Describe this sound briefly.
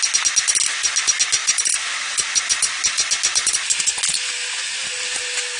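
Hammer striking hot rebar on an anvil, drawing out a taper.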